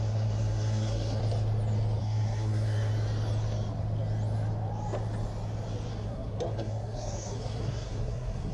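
Electric 1/10-scale RC touring cars with 17.5-turn brushless motors running laps, their high motor and gear whine rising and falling as they speed up and slow down. A few sharp clicks come in the second half, over a steady low hum.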